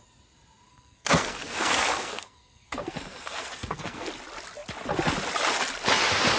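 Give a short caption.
Water splashing.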